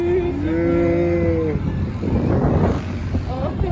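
People on a fairground ride letting out long, drawn-out yells: one held cry at the start, then two voices together at different pitches for about a second, followed by a rush of noise.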